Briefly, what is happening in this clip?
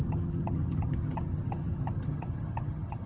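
Car interior.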